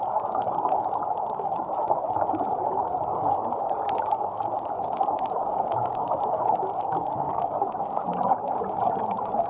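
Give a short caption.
Muffled, steady underwater rushing picked up through a waterproof camera housing mounted on a snorkel, carrying the snorkeler's breathing through the snorkel, with scattered faint clicks and crackles.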